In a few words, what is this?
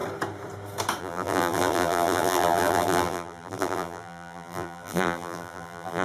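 sewing machine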